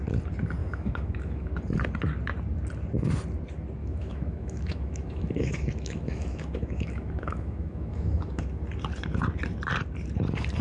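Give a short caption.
French bulldog gnawing a deer antler: irregular hard crunches, scrapes and clicks of teeth grinding on the antler.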